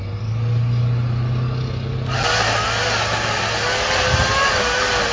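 Chainsaw cutting into a tree trunk near its roots. A low steady hum comes first; about two seconds in, the chain bites and a loud rough cutting noise with a wavering motor whine sets in and keeps on.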